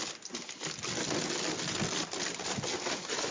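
Flexible aluminium foil duct, 8-inch, crinkling and crackling continuously as a miniature dachshund puppy scrambles through it.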